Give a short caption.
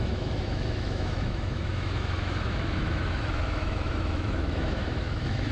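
BMW G650 Xcountry's single-cylinder engine running steadily under way, its note drifting up and down a little, over a constant rush of riding noise.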